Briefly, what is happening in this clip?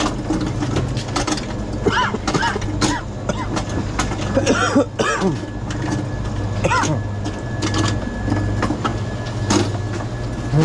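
Magliner hand truck loaded with bottled drinks being pushed across a store floor: a steady low rumble from the rolling wheels.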